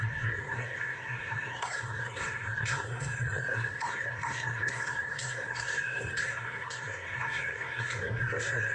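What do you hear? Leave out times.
Shrimp being stir-fried in a wok.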